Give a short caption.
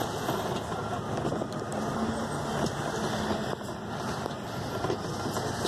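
Steady engine and road noise of a bus, heard from inside the cabin.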